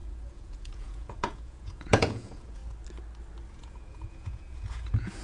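Hands working a rubber RC short-course tyre on its plastic wheel: light clicks and rubbing, with one sharp knock a little under two and a half seconds in as the superglue bottle is set down on the table. A low steady hum runs underneath.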